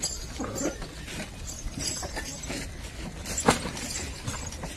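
Scattered knocks and clinks over a steady low rumble, with one sharp knock about three and a half seconds in.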